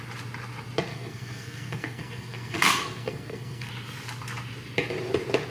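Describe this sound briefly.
Kitchen handling noises: eggs being taken from a plastic egg carton, with crinkling, clicks and scattered knocks, over a steady low hum.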